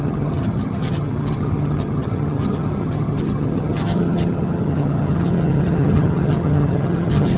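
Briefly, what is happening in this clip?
Honda Dio 109 cc scooter's single-cylinder engine running under way.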